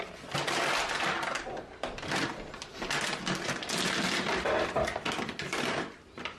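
A plastic bag of dried berries crinkling and rustling as it is handled and emptied, in a run of short crackly bursts that ease off near the end.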